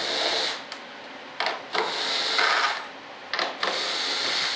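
Cordless drill run in three bursts of about a second each, each one preceded by a short click or two.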